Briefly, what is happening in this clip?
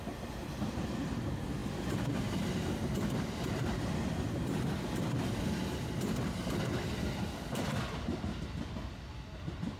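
JR West 289 series electric limited express passing through a station at speed without stopping, its wheels clacking over rail joints in a quick run of clicks.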